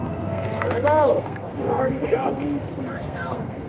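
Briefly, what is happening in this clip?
Indistinct voices of people talking around the field, with scattered sharp ticks and taps.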